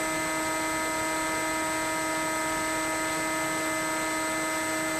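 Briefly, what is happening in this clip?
Steady, unchanging buzz of a Skywalker FPV plane's electric motor and propeller running at constant cruise throttle, heard over a constant hiss from the onboard recording.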